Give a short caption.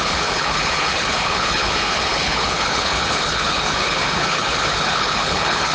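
Hot-air rework gun blowing steadily on a phone logic board to soften the glue around the NAND flash chip: a constant rush of air with a steady fan whine.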